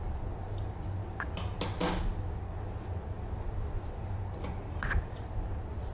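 Kitchen knife working thin samosa pastry strips: a few sharp knocks and a short scrape about one and a half seconds in, the loudest moment, and another knock with a brief scrape about four and a half seconds in, over a low steady hum.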